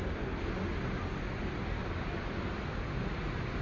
內湖區紫陽里, Taipei City - walking on the Road
walking on the Road, Traffic Sound, Distance came the sound of fireworks
Please turn up the volume a little. Binaural recordings, Sony PCM D100+ Soundman OKM II
Neihu District, Taipei City, Taiwan, 12 April 2014, 21:35